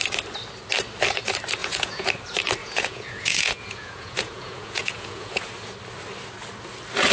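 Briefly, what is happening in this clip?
Camera handling noise: a run of sharp clicks and knocks as the camera is moved and set in place.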